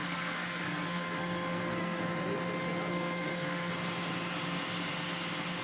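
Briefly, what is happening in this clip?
Laser hair-removal machine with its skin-cooling unit running: a steady, loud whir with a constant high whine over it.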